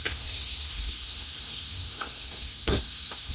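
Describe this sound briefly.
Butane gas hissing steadily from the burner of a cheap canister backpacking stove that won't stay lit, starting suddenly as the valve is opened. Several sharp clicks are heard through the hiss.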